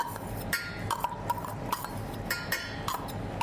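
Metal spoon clinking and scraping against small stainless steel bowls and a saucepan while vegetables are spooned in: a string of short, ringing clinks over a steady low hum.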